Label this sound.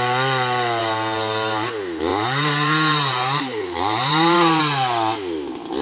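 chainsaw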